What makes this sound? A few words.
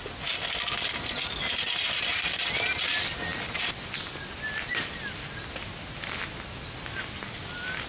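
bird trap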